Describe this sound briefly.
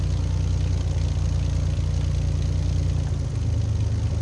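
XtremeAir XA42's six-cylinder Lycoming 580 engine running steadily at low taxi power, heard from the wingtip with the propeller turning.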